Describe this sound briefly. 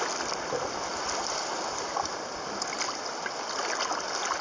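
Water splashing and dripping around a sea kayak as it is paddled.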